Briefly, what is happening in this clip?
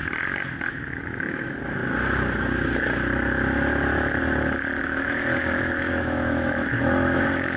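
Quad (ATV) engine heard from on board, revving up and down with the throttle as it rides a rough dirt trail, with clatter from the bumps.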